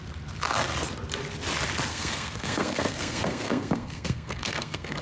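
Plastic packaging crinkling and rustling in irregular crackles as a poly mailer bag is opened and a case in a clear plastic bag is pulled out and handled.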